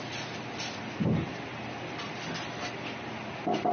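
Light knocks and a dull thump on a newly built wooden stair-ladder as it is climbed, with a couple of louder, sharper knocks near the end, over a steady background noise.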